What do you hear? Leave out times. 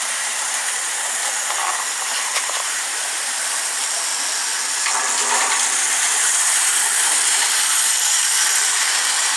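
Tyco HO-scale Burlington Northern diesel model train running on its track: a steady, hissy whir from the locomotive's electric motor and the wheels on the rails, with a few faint clicks.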